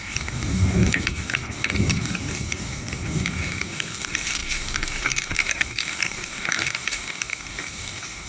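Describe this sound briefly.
Steady rain falling on a wet street, with scattered sharp ticks of raindrops striking the camera housing.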